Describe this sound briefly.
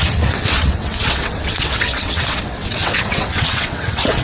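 Footsteps crunching through dry fallen leaves on a woodland floor at a steady walking pace.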